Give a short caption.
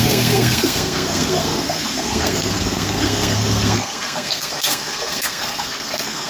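Batter cakes sizzling in hot oil in a wok, with a low steady hum underneath.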